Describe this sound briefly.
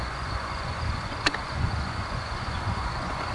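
Diesel locomotive idling: a low rumble.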